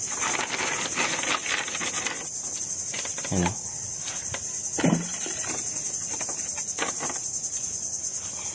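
Steady high-pitched chorus of insects, unbroken throughout.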